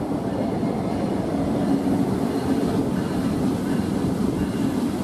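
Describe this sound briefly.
CSX GP38-3 diesel-electric locomotive rolling past with its EMD 16-cylinder 645 diesel engine running at a steady, loud, low drone.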